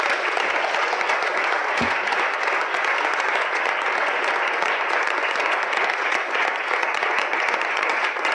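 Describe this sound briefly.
Audience applauding steadily, a hall full of people clapping.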